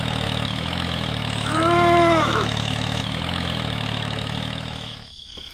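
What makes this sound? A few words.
cow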